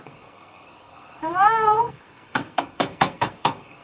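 A cat gives one rising meow, then a rapid run of about eight knocks on a glass-panelled door.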